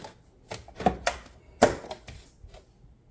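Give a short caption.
Plastic clicks and knocks from the door bins and crisper drawers of a Samsung four-door French door refrigerator as they are lifted out, slid and snapped back into place.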